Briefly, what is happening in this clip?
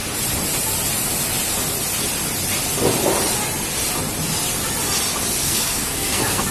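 Biscuit packing machine running: a steady mechanical noise with a hiss and no clear beat.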